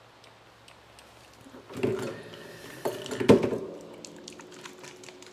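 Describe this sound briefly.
Light taps and small handling noises of paper and card pieces on a tabletop.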